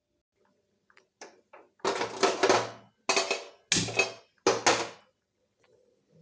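A stainless steel pot being handled on a gas stovetop: a few light clicks, then four loud scraping, clattering knocks about half a second each, starting around two seconds in.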